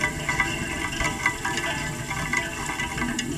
Lithuania, Tauragnai, metallic hedge
recorded with contact microphone. some metallic hedge protecting a young oak tree on the shore
31 August 2012